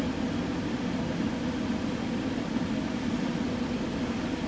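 Steady low hum and hiss of background noise with faint constant tones and no distinct events.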